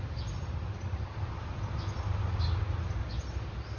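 Short high chirps of a small bird, repeating irregularly about once a second, over a steady low rumble.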